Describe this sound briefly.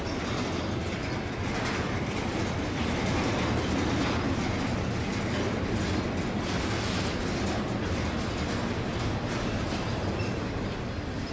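Double-stack intermodal freight train rolling past at steady speed: a continuous rumble of steel wheels on the rails, with clicking as the wheels cross rail joints.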